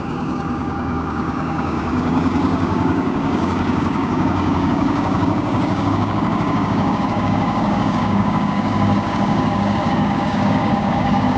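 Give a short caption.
Two S class 'bulldog' streamliner diesel-electric locomotives (EMD 16-567 engines) hauling a loaded wheat train as it approaches.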